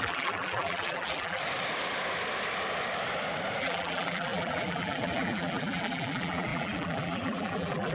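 Formation of Aermacchi MB-339 PAN jet trainers flying overhead, their single-turbojet engines making a loud, steady rushing noise whose high hiss gradually dulls as they pass.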